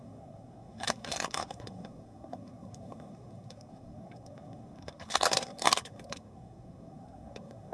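Two short bursts of light clicking, one about a second in and one about five seconds in, over a faint steady room hum.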